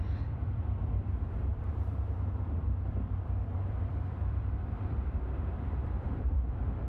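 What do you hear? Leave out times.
Steady low rumble of a car moving at highway speed, heard from inside the cabin: tyre and engine noise with no sudden changes.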